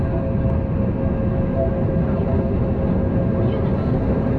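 Running noise inside a Tokyo Metro 03 series chopper-control subway motor car under way: a steady rumble from the wheels and running gear with a steady whine held throughout.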